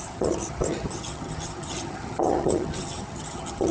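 Marker pen writing on a whiteboard: faint scratching strokes broken by about five short, sharp taps as the tip meets the board.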